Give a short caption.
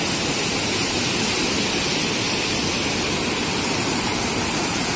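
Waterfall water rushing and foaming over sloping rock slabs.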